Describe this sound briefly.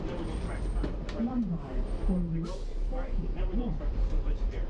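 New Flyer D40LF transit bus with a Cummins ISL diesel and Allison B-400R automatic transmission running under way, heard from inside the cabin, its engine note rising and falling in steps as the bus speeds up and slows. Indistinct voices sound over the bus noise.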